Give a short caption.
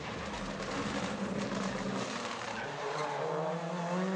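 Subaru Impreza rally car under hard acceleration, its engine note climbing through the gears with sharp upshifts.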